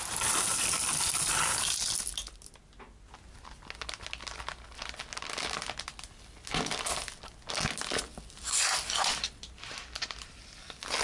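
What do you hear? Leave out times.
Plastic bags crinkling and rustling as hands squeeze, open and empty them.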